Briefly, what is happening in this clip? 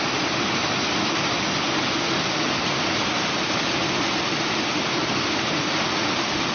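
Steady, unbroken rushing noise, even across low and high pitches, with no breaks or separate events.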